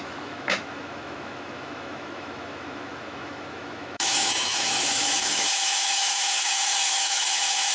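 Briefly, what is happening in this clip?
A few light knocks as the board is set on the crosscut sled.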